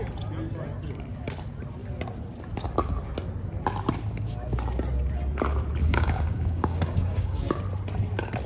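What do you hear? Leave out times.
Pickleball paddles hitting a plastic ball, sharp pops at irregular intervals, with voices talking in the background.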